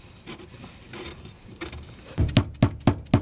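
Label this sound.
lock ring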